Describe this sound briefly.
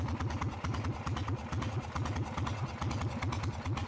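1981 Harley-Davidson FXEF Fat Bob's Shovelhead V-twin starting.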